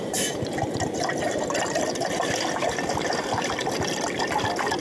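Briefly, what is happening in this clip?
Water boiling in a pot on a camp stove: faint, irregular bubbling and small pops.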